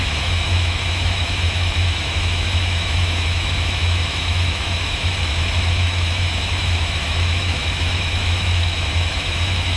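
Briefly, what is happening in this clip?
Light aircraft's piston engine and propeller running steadily in level descent, a constant loud drone with a strong low hum and a rushing airflow hiss.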